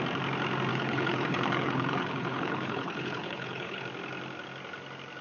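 Tractor engine running steadily as it draws a seed drill, loudest about two seconds in and growing quieter through the second half.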